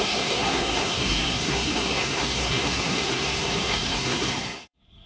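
Steady rushing hiss of background noise that cuts off suddenly near the end.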